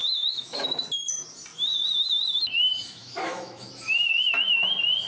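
African grey parrot whistling: three high, warbling whistle phrases that wobble up and down in pitch, with short pauses between them.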